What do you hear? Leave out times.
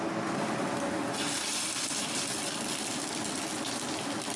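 Fish patties frying in a pan of oil.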